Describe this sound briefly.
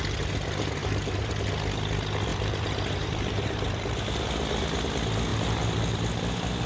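Twin Continental piston engines of a 1969 Beechcraft Baron D55 running at low taxi power, propellers turning.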